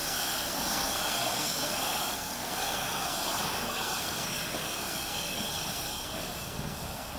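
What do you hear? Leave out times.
Pressure washer spraying a steady jet of water against the back of a truck.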